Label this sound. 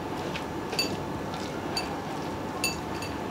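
ticking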